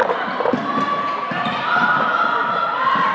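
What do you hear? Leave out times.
Floorball play in a sports hall: players calling and shouting to each other, with sharp clacks of sticks hitting the plastic ball, echoing in the hall.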